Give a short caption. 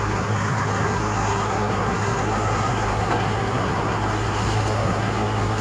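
Truck-mounted crane's engine running at raised revs to drive the crane's hydraulics.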